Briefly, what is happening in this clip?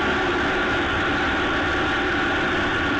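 Honda Gold Wing motorcycle engine running steadily at cruising speed, its steady hum mixed with road and wind noise.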